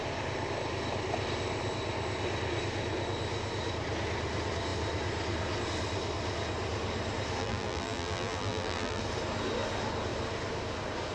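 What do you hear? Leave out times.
Diesel locomotive engine droning as a freight train of hopper wagons goes past, fading into the rumble of the rolling wagons.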